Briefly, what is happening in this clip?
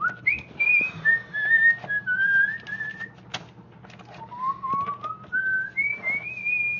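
Scattered knocks and clicks.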